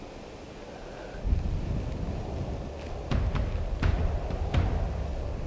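Wind rumbling on an outdoor microphone in uneven gusts, coming in about one and a half seconds in, with a few faint clicks in the second half.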